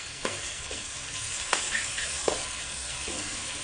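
Coarsely pounded garlic sizzling as it fries in hot oil in a metal wok, with a spatula scraping and tapping against the wok a few times as it is stirred.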